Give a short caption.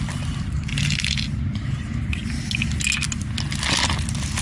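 Small plastic clicks and rattles of pressure-washer spray nozzle tips being handled, scattered irregularly over a low steady hum.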